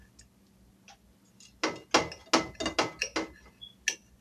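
A table knife sawing through a toasted grilled cheese sandwich on a plate: a quick run of crunching strokes through the crisp crust, with one more stroke near the end.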